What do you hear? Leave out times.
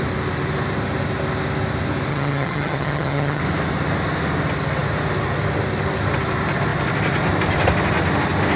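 MAN TGS 6x6 truck's diesel engine running steadily under way, with tyre and road rumble from a gravel road, heard inside the cab.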